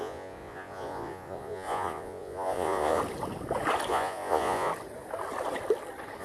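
Shallow seawater sloshing and splashing, muffled, with a few short gurgling blips. It grows louder about two and a half seconds in.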